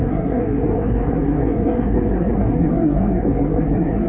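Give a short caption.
Steady cabin drone of an Airbus A321 in flight: engine and rushing airflow noise heard from inside the cabin, even and unchanging throughout.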